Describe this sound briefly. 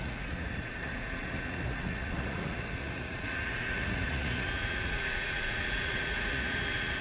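Electric motor and propeller of a GWS Slow Stick RC plane whining steadily, heard from a camera mounted on the plane, over wind rushing past the microphone.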